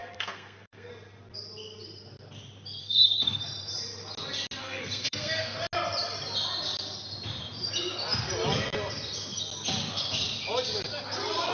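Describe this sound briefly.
Basketball bouncing on a hardwood gym floor during a youth game, with players and spectators calling out in a large, echoing hall.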